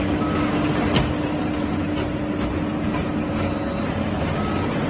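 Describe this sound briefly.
Diesel engines of a W50 DC cold milling machine and a New Holland skid steer with a sweeper broom, running steadily under load while milling and sweeping asphalt, with a drone that comes and goes.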